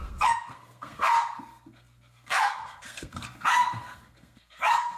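Shetland sheepdog barking loudly, six sharp single barks roughly a second apart.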